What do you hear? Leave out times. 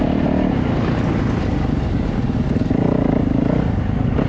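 Yamaha YZ450F four-stroke single-cylinder dirt bike engine running at a fairly steady throttle, heard from on board while riding single-track, with a few short clatters over the rough trail.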